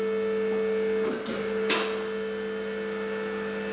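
Electric motor of a two-post vehicle hoist's hydraulic pump running with a steady hum, and one sharp click a little under two seconds in.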